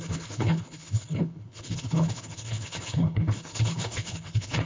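Brush scrubbing a switching power supply's circuit board wet with 99% isopropyl alcohol. Quick scratchy back-and-forth strokes come in about four bouts, with short pauses between them.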